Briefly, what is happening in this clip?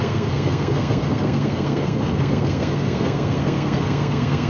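Passenger train running along the track, heard from a carriage window: steady rumble and rail noise.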